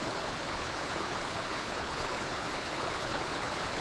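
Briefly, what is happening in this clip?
Stream water babbling over rocks: a steady, even rush of flowing water with no breaks.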